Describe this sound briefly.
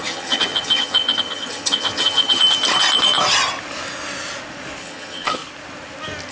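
Meat cleaver chopping through pork ribs on a wooden stump chopping block.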